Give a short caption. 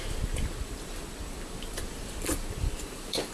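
A spoon clicking and tapping against a soup bowl during eating: a handful of sharp, scattered clicks.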